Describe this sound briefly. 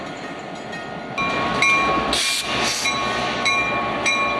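Diesel switching locomotives, an EMD GP9 among them, rolling slowly past with their engines running and wheels clicking on the rails.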